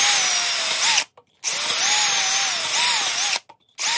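Milwaukee cordless drill spinning a small pipe-cleaner-style wire brush in the holes of a Toyota 2JZ engine block, scrubbing out coolant-passage debris. It runs in three bursts with short stops between, its whine rising and falling in pitch.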